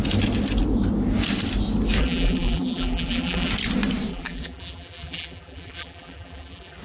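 Rustling and scattered sharp clicks as freshly cut ash forks are handled and worked with a penknife, over a low steady rumble. About four and a half seconds in it all drops away to a faint background with a few small ticks.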